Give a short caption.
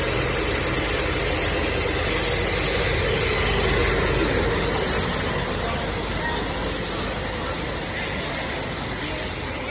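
Continuous biochar carbonization machine running: a steady mechanical noise from its motors, rotary valves and conveyors, with a faint thin high whine.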